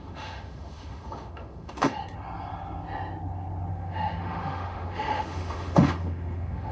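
Heavy book being handled: two sharp knocks about four seconds apart, the second louder, over a low steady hum.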